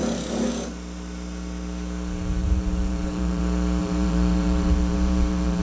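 Wood lathe running with a steady motor hum. A hissing noise stops suddenly about half a second in, and the hum then grows louder over the next few seconds.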